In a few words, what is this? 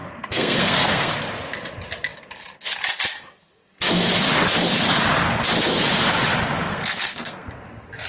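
gunfire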